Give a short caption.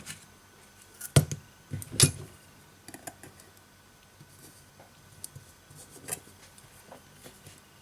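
Scattered clicks, taps and light scraping of hands and tweezers handling the parts of an opened BQ Aquaris E6 smartphone during a display replacement: cables, metal plate and battery being pressed and set into the housing. A few louder knocks stand out among the small clicks.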